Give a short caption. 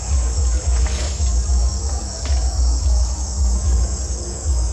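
Steady, high-pitched chorus of insects, crickets or cicadas, shrilling without a break over a constant low rumble.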